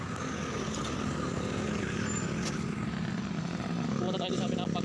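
Steady motor-vehicle noise along a road, a continuous low engine rumble, with a wavering voice briefly near the end.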